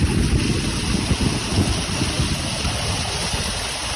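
A strong stream of water gushing from an irrigation pipe outlet and pouring onto a person's head and shoulders, splashing loudly into a muddy channel; a loud, steady rushing with a deep, churning low end.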